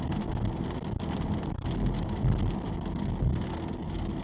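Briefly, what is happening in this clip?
Steady road noise inside a moving car: engine and tyres running on wet asphalt, with a low, even rumble.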